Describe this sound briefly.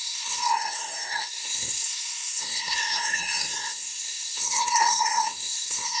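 Angle grinder with a cutting wheel slicing strips off metal roofing panels: a high motor whine over a harsh grinding hiss, the pitch sagging repeatedly as the wheel bites into the metal and recovering between passes.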